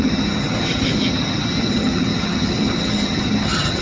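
Night insects, likely crickets, trilling steadily in two high tones, over a steady low rumble.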